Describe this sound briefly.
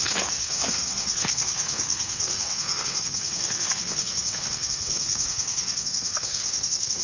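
Insects chirring in a steady, high-pitched drone with a fast pulse.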